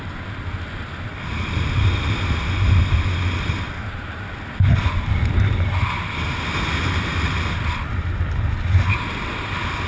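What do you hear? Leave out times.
Wind rushing over the microphone during a parachute descent under an open canopy, swelling and fading in gusts.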